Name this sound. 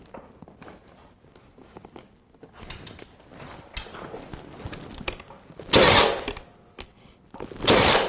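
nail gun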